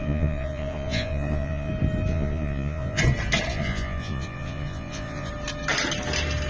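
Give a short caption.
Small tipper truck's hydraulic tipping gear whining steadily as the bed rises under a load of scrap metal, with the engine running underneath.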